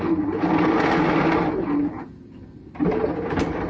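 Bernina B 535 computerized sewing machine stitching a row of understitching, running steadily. It stops about two seconds in and starts again a second later, with a sharp click shortly after it resumes.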